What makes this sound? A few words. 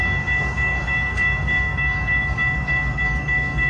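crossing bell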